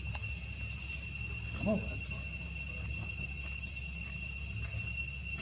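Steady, unbroken high-pitched trill of crickets over a low hum. About one and a half seconds in comes one short, pitched call.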